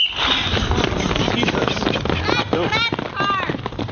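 A short high-pitched start signal sends sprinters out of their blocks. Their feet then scuff along the track, and from about two and a half seconds in people shout with calls that rise and fall in pitch.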